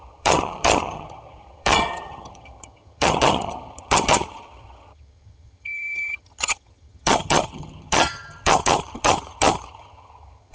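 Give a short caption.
Grand Power X-Calibur pistol firing strings of quick shots, with short pauses between strings.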